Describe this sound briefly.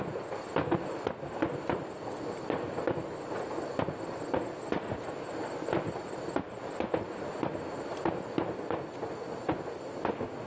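Aerial fireworks display.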